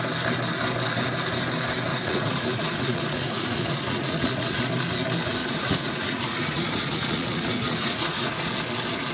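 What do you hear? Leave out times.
Dayton power hacksaw running steadily, its blade stroking back and forth through metal round stock clamped in the vise. The cut is being made dry, without lubricant.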